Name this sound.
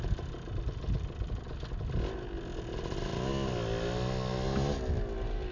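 motorcycle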